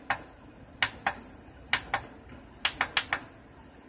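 Front-panel push buttons of an MPP Solar LV5048 inverter being pressed repeatedly: about ten sharp clicks, mostly in quick pairs, as the display is stepped through its readings.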